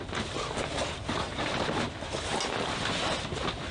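Irregular clicks and knocks of a camping cot's curved steel leg bracket being worked loose from the bunk frame and lifted away.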